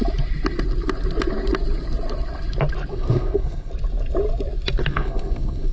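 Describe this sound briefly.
Steady low rumble of a boat out on the sea.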